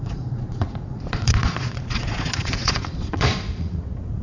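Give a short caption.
Packaging being handled and opened: plastic wrap crinkling and tearing, with repeated thunks and knocks as the box and parts are moved and set down.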